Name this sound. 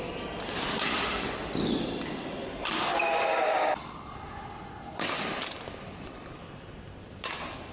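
badminton racket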